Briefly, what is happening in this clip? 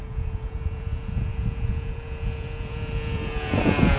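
Two-stroke Evolution 60 glow engine of a model airplane in flight, droning steadily.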